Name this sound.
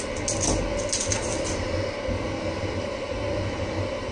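cat paws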